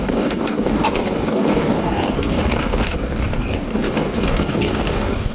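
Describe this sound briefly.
Electric mountain bike riding down a rough trail: tyres over rocks and dirt with a constant clatter of knocks and rattles, and wind noise on the microphone.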